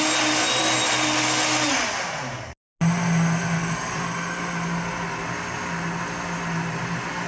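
Countertop blender motor running at full speed, blending açaí with banana, apple and condensed milk into a smooth purple drink. It cuts out for a moment about three seconds in, then runs on steadily, a little quieter and lower in pitch.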